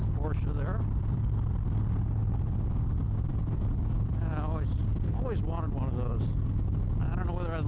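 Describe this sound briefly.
Harley-Davidson Dyna Street Bob's Twin Cam 103 V-twin running steadily at highway cruising speed, a constant low drone, with a man's voice talking over it at intervals.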